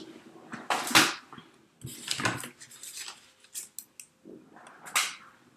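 Cardstock and a thin metal die being handled and set down on a craft mat: paper sliding and rustling, with light taps and clicks. The loudest scuffs come about a second in and again near the end.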